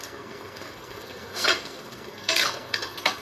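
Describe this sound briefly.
Metal spatula scraping and stirring egg in a black wok.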